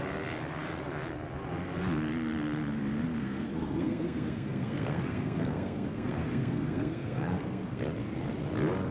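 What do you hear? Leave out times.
A pack of motocross dirt bikes racing, many engines revving up and down together.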